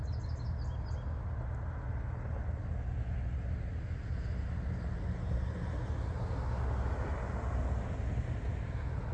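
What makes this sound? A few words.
traffic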